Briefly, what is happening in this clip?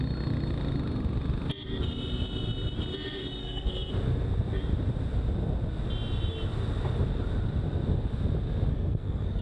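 Motorcycle riding in city traffic: steady wind rush and engine noise on the moving bike. Vehicle horns give several short honks.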